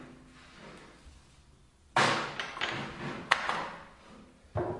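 Lumps of soft clay torn off a block and thumped down on a wooden worktable: one loud thud about one and a half seconds in and two more near the end, with a few lighter knocks between.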